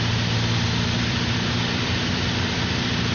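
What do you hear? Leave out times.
Small propeller airplane's engine and propeller droning steadily, heard from inside the cockpit.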